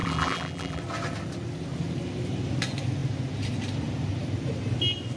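Fried potato chips tipped from a steel wire strainer onto a perforated metal tray: a clatter of metal and chips about half a second in, then a few scattered clinks and taps, one with a short metallic ring near the end, over a steady low rumble.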